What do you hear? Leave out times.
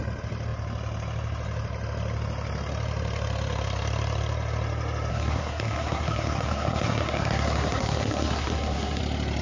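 Ford 3600 tractor's three-cylinder diesel engine running steadily under load while pulling a disc harrow through ploughed soil.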